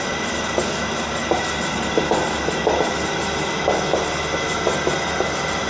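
Marker pen on a whiteboard as a sentence is written: a scatter of short, light taps and ticks at uneven intervals where the tip meets the board. Under it runs a steady room hiss with a faint high tone.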